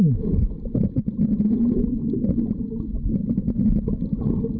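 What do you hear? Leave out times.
Muffled underwater noise picked up by a waterproof camera held below the surface: a steady low rumbling and gurgling of moving water, with scattered small clicks and a couple of brief gliding tones.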